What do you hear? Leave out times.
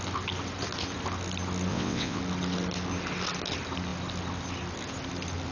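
A dachshund gnawing and chewing a dried pollack fish chew.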